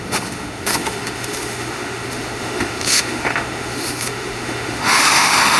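Several light clinks and knocks of objects being handled, then, near the end, a loud hiss lasting about a second and a half.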